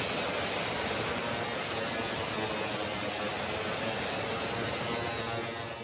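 Milwaukee angle grinder cutting into the corrugated steel panel of a shipping container, a steady grinding whine that throws sparks. It fades and stops abruptly just before the end.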